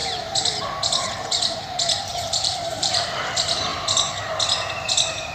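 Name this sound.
chirping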